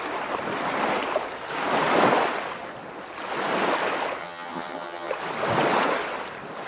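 River water rushing and sloshing against a floating inner tube, close to the microphone, swelling and fading roughly every two seconds.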